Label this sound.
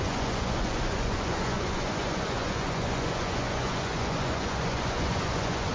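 rain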